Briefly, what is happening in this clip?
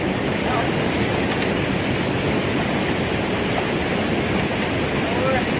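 Steady rush of whitewater from a small waterfall pouring into a creek pool, even and unbroken throughout.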